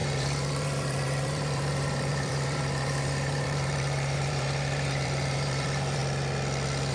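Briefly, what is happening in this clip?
Fiat 70-66 tractor's four-cylinder diesel engine running steadily, heard from inside the cab while mowing.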